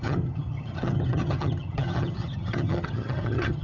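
A quick string of plastic clicks and knocks with scraping as the old third brake light assembly is lifted off the cab roof and handled, its wiring still attached.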